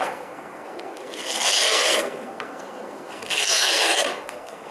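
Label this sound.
knife cutting paper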